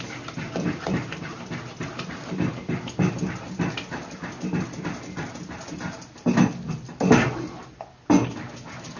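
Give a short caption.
Wooden spoon stirring thick chocolate pudding in a saucepan: a steady run of faint, wet scraping strokes against the pan.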